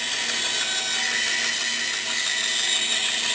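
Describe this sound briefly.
Woodworking band saw with a narrow 1/8-inch blade running steadily and cutting a curve through a pine board: a constant motor hum under the hiss of the blade in the wood.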